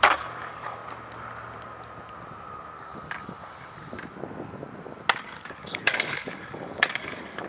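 Skateboard wheels rolling on concrete, with sharp clacks from the board. The loudest clack comes about half a second in, and several smaller ones follow in the second half.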